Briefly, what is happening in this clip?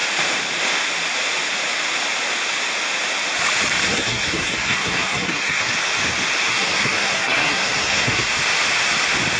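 Rushing water of a canyon stream and waterfall, a steady hiss.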